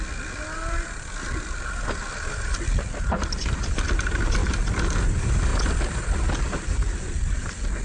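Mountain bike descending a dirt trail: wind rumble on the helmet-camera microphone, tyre noise and the bike rattling, with sharp clacks over bumps, one loud clack near the end.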